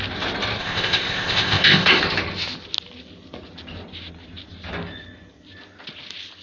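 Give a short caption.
Passenger lift running in its shaft.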